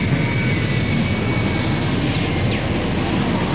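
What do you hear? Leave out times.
Jet airliner in flight: a steady, loud rush of jet engine noise.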